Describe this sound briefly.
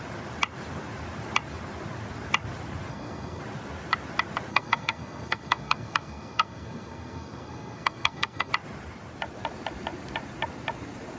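Cleaver chopping vegetables on a wooden cutting board.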